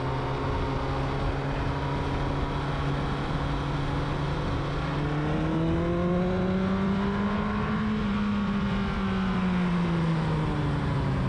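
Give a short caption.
Carburetted year-2000 Yamaha YZF-R1's inline-four engine running at steady revs.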